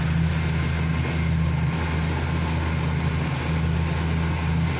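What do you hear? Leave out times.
Motorboat engine running steadily with a low hum, over a rush of wind and water noise.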